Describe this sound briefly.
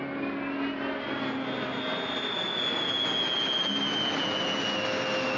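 White Knight Two carrier aircraft flying overhead on its four turbofan engines.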